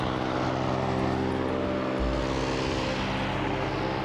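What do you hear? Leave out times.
A propeller aircraft engine running steadily.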